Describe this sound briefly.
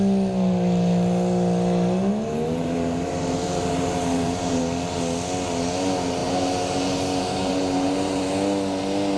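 Allis-Chalmers pulling tractor's engine at full power, dragging a weight-transfer sled down the track.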